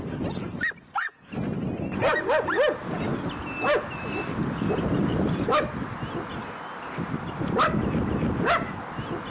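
Several Belgian Malinois dogs barking behind a wire fence. Three quick barks come about two seconds in, then single sharp barks every second or two.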